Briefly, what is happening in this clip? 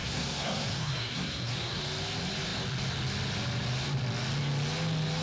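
Several demolition derby cars' engines revving hard and loud, their pitch rising and falling over and over as they overlap.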